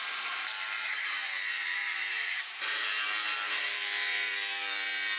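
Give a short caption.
Angle grinder with a thin cutting disc slicing through a pressed-steel pedal-car body panel, a loud hissing whine whose pitch wavers as the disc bites.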